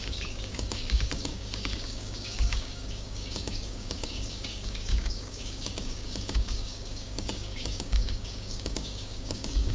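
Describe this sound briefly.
Irregular clicking of a computer keyboard and mouse as a mesh is edited in Blender, over a steady low hum and hiss.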